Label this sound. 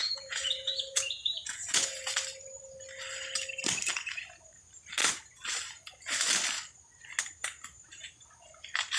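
corn husks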